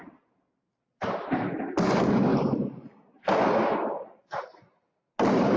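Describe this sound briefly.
Hard jai alai ball (pelota) striking the fronton's walls and floor during a rally: about seven sharp, loud cracks at an irregular pace, each ringing on in a long echo through the court.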